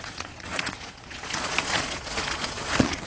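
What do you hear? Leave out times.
Thin clear plastic poly bag crinkling and crackling in irregular bursts as a handbag in its cloth dust bag is pulled out of it.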